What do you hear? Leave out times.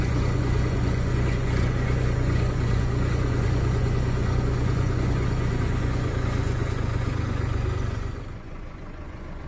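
Diesel tractor engine running, cut between clips.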